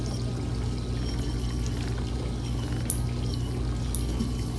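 Steady running water with a low hum from a pedicure spa tub, with two short sharp ticks about three and four seconds in.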